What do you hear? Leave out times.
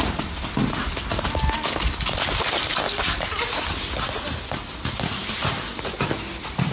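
Hoofbeats of a young piebald mare cantering and jumping under a rider on wet sand.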